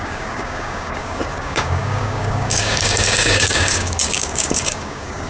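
Batteries being pressed into the plastic battery compartment of a Casio fx-CP400 calculator. There is one sharp click nearly two seconds in, then about two seconds of quick clicking and rattling as the cells are seated.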